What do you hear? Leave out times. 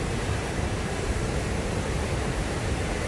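Steady rush of brown floodwater pouring through the rocky rapids and falls of a large river waterfall.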